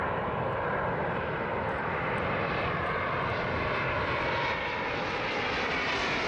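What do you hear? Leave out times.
Twin-engine jet airliner on landing approach with gear down, its engines running loud and steady as it comes in low.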